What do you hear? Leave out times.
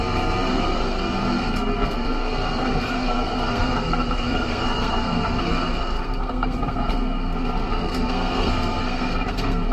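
Seat León Supercopa MK1 race car's engine heard from inside the cabin, running hard and revving up through the gears. Its pitch repeatedly climbs and drops back at the shifts, with brief lifts off the throttle a few times.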